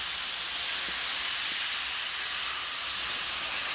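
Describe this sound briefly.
Steam locomotive 46512, an Ivatt Class 2MT 2-6-0, letting off a loud, steady hiss of steam.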